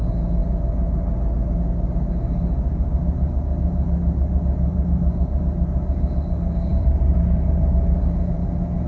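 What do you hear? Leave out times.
Steady low rumble and hum of a standing train, with a constant mid-pitched tone held over it and a few faint ticks.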